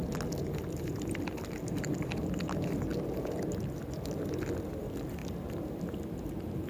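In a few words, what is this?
cat eating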